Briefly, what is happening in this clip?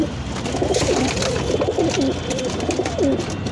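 Domestic pigeons cooing in a loft.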